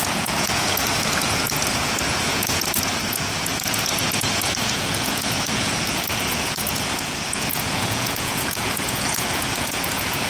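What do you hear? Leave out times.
Falling precipitation pattering: a steady hiss with many scattered sharp ticks of drops hitting nearby surfaces, over a low steady rumble.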